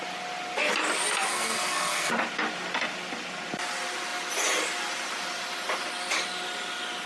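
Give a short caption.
Wooden boards knocking and scraping as they are shifted on steel pipe clamps and worked with a glue brush, a series of short clunks and rubbing noises. A steady machine hum runs underneath.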